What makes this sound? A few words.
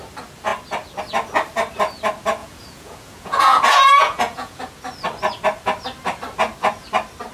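chicken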